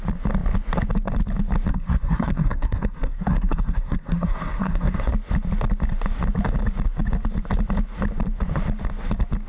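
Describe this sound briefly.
Wind buffeting an action camera's microphone at skiing speed: a loud, steady low rumble with rapid gusty flutter, over the hiss of skis sliding on packed snow.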